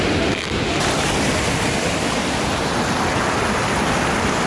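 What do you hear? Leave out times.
Steady rush of a rocky stream cascading nearby, an even roar of water.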